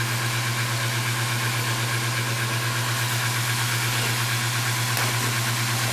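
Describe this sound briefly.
Steady low mechanical hum, unchanging throughout.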